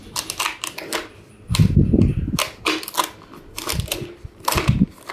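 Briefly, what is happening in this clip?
Small magnetic balls clicking and clattering in irregular runs as strands of them are snapped together and pressed around a paper tube by hand. A few dull thumps come from the handling.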